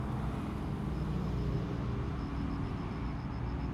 on the rail side, Opposite the dog, The train passes by, Zoom H2n MS+XY